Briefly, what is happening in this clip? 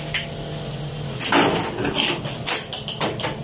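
Scattered clicks and knocks of objects being handled, moved and set down, over a steady low hum.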